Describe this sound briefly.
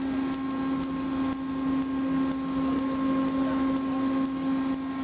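Steady machinery hum: a constant drone with several fixed tones over a hiss.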